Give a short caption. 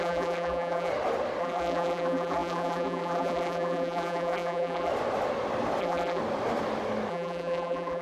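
JR East E353-series limited express electric train running through the station at speed.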